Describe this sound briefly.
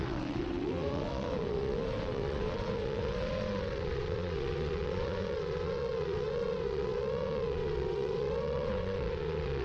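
FPV quadcopter's electric motors and propellers whining, heard close up from its onboard camera.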